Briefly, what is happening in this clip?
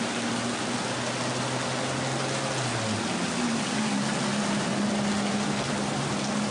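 Heavy rain pouring down and splashing on hard surfaces, a steady loud hiss, with a low hum that comes and goes underneath.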